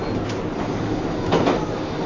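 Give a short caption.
A JR West 221-series electric train running along the track.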